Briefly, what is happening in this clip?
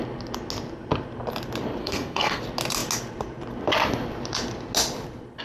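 Plastic LEGO pieces clicking and rattling as they are picked from loose parts and pressed onto the model: scattered sharp clicks.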